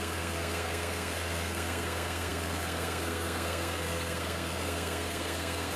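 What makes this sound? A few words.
sawmill engine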